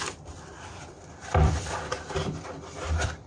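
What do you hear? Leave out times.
Packing sounds: a plastic foam wrap rustling as it is handled, and a cardboard box being slid and folded shut.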